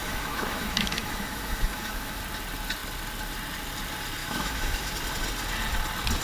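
KTM enduro motorcycle engine running steadily at low revs while the bike rolls slowly, with a few light clicks.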